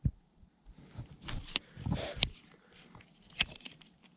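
Handling noise from a spinning rod and reel held close to the microphone: sharp clicks and knocks, with rustling about a second in.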